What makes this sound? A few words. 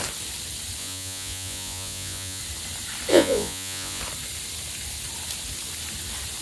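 ambience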